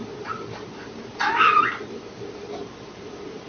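A budgerigar gives a single short, harsh squawk about one and a half seconds in, with a faint chirp a second earlier.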